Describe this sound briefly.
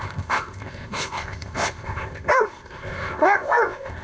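Dogs play-fighting and barking.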